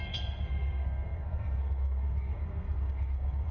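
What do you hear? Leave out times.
Diesel freight locomotive's air horn sounding the grade-crossing signal, long, long, short, long, over a low engine rumble as the train approaches.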